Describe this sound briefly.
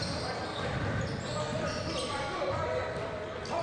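Basketball game sound in a large gym: a basketball dribbling on the hardwood court, among the voices of players and spectators. Everything echoes in the hall.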